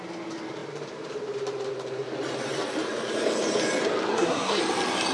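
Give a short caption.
Model Class 55 Deltic locomotive's DCC sound decoder playing a Deltic twin-engine diesel sound through the model's onboard speaker as the train runs, with the model's wheels clicking on the track.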